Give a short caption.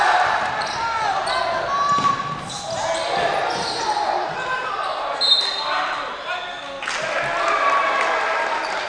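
Live basketball game in a gymnasium: players' and spectators' voices calling out, with a basketball bouncing on the hardwood court and short sharp knocks, all echoing in the large hall.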